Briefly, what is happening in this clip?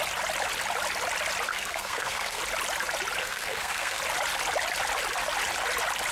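Steady trickling, bubbling water, growing slightly louder over the stretch.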